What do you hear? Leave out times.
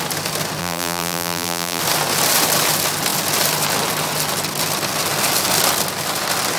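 Heavy rain drumming on the windshield and airframe of a Cessna 402, heard from inside the cockpit as a dense, steady hiss, with a steady low hum underneath.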